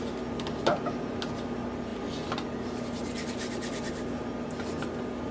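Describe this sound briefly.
Light clicks and taps of tools and small metal sink-drain parts being handled on a countertop.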